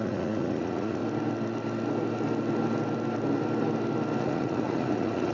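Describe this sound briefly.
Classic Mini's A-series four-cylinder engine and road noise heard inside the cabin: a steady drone at motorway speed.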